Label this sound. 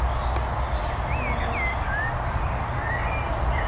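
bird ambience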